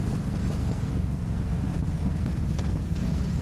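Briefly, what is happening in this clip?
Cruiser motorcycle engines running steadily at road speed, with wind rush, heard from a moving bike in a group ride.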